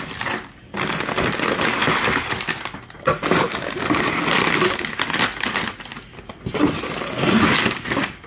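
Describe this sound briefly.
Clear plastic bags of LEGO bricks crinkling in bursts as they are taken out of the box and set down, with short pauses between.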